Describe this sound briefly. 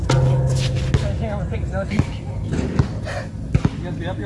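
A basketball bouncing on an outdoor hard court: several separate bounces at uneven intervals.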